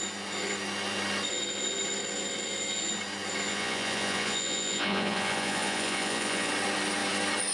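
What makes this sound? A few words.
metal lathe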